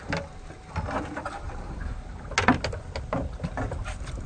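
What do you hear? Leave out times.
A landing net being handled aboard a boat: scattered knocks, clicks and rattles of its hoop and the gear, over a steady low rumble of wind and water.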